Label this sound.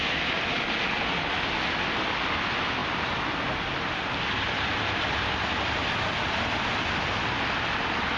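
traffic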